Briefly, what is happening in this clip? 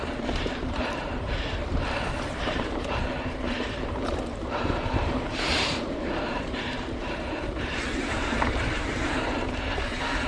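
Mountain bike ridden along a dirt trail: steady tyre and riding noise with frequent clicks and rattles from the bike over bumps, and wind on the microphone.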